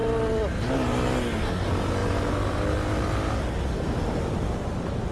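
Bajaj Pulsar 220 motorcycle running steadily on the move, with its engine and road noise heard while riding.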